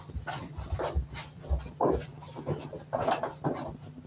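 A dog whining and panting, restless to be let outside, mixed with short irregular knocks and thumps of someone getting up and moving about; the sharpest knock comes about halfway through.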